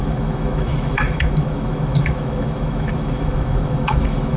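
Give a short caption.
Scattered clicks of a computer keyboard and mouse as the 3D software is operated.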